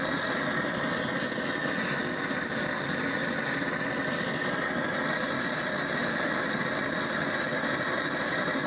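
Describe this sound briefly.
A hand-held gas torch burning steadily and loudly. Its flame is played on a freshly thrown clay pot on the potter's wheel to dry off the surface sheen.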